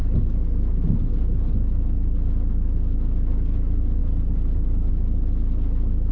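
Steady low rumble and hum of a stationary car, heard from inside the cabin, with a couple of soft knocks in the first second or so.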